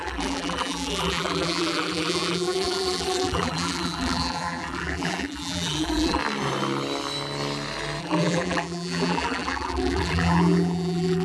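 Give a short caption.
Align T-Rex 600E electric RC helicopter in aerobatic flight: the motor's whine and the rotor blades rise and fall in pitch continually as the heli swoops and climbs.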